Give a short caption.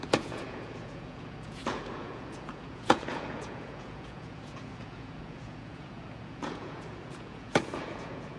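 A tennis rally.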